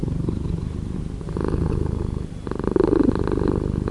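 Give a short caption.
Domestic cat purring close up in a slow, even rhythm.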